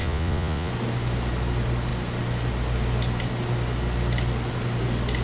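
Computer mouse clicking, about six short clicks, two of them in quick pairs, over a steady low hum.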